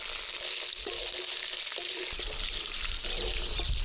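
Whole spice-paste ingredients (shallots, garlic, dried red chillies, coconut) sizzling in a metal kadai over a wood fire while being stirred with a metal slotted spatula, which scrapes and knocks against the pan a few times.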